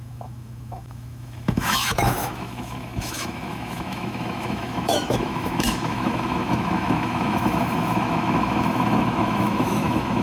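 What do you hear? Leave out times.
A handful of sharp knocks and clinks, of a steel tumbler.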